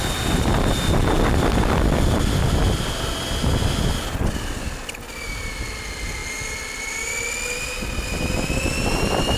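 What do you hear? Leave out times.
Electric RC car with an upgraded motor and ESC driving on asphalt: loud rough rumble of tyres and wind on its onboard mic under a high, steady electric motor whine.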